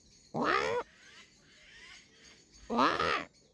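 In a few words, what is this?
jackdaw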